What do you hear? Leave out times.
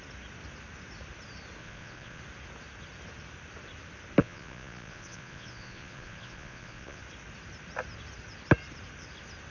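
Basketball bouncing on an outdoor hard court.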